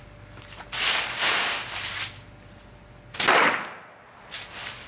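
Homemade paper-tube firecracker packed with antimony(III) sulfide and potassium chlorate: about a second of hissing as it burns, then a single sharp bang about three and a half seconds in as gas pressure bursts the paper container.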